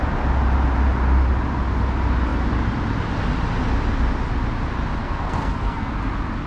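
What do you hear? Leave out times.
Road traffic on a city street.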